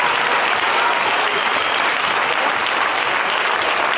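Audience applauding, a dense, steady clapping that neither builds nor fades.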